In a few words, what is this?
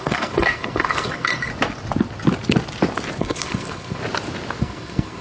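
knocks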